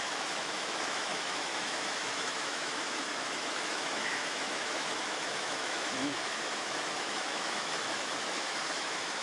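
Steady rushing of rain-swollen creek water pouring over rocks after a heavy downpour.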